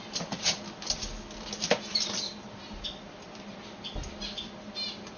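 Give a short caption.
Two dogs jostling and sniffing at each other.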